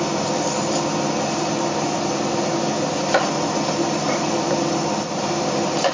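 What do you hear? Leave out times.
Large fish knife chopping through fish on a cutting board.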